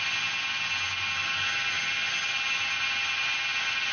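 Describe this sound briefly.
Makita 750 W die grinder, used as the spindle of a homemade CNC router, running at a steady high speed: a continuous high whine made of several steady tones.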